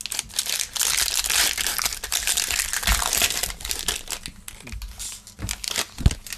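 Plastic foil wrapper of a baseball card pack being torn open and crinkled by hand, with one loud thump about six seconds in.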